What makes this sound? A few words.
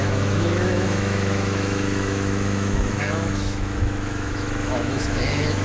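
lawn mower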